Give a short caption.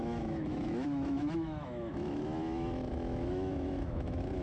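Dirt bike engine revving hard, its pitch climbing and dropping again and again as the bike accelerates and eases off.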